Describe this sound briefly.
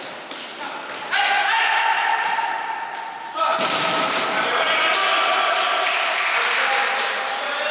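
Indoor futsal being played on a wooden gym floor: players' voices echo through the large hall, with thuds of the ball being kicked and bouncing.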